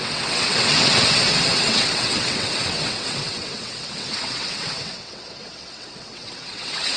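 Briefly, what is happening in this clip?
Sea waves washing against a rocky shore.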